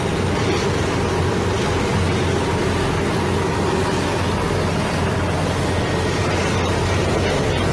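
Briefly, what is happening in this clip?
Steady engine and rotor noise of a helicopter heard from inside its passenger cabin: an even drone with a low hum and a faint steady whine above it.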